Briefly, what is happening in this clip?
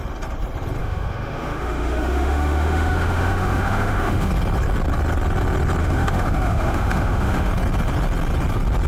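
Yamaha R15M's 155 cc single-cylinder engine running on the move.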